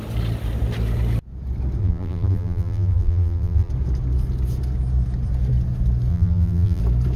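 Suzuki Sidekick's four-cylinder engine running steadily as the 4x4 drives a dirt track, a low drone heard from inside the cab. Before it, about a second in, a rush of wind and rain on the microphone cuts off abruptly.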